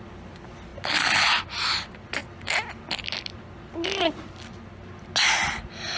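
A young girl making breathy huffs and mouth noises right against the microphone, with one short voiced sound. There are two loud huffs, about half a second in and near the end, with smaller puffs and clicks between them.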